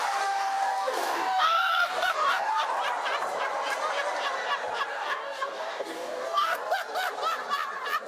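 A studio audience and panel laughing loudly together, a crowd of overlapping laughs, with scattered hand clapping from about two seconds in.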